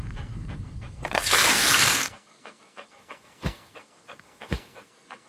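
A dog panting quickly and rhythmically. Under it, a loud low rumble carries a bright whoosh about one and a half seconds in, then cuts off, leaving the quieter panting and a few sharp clicks.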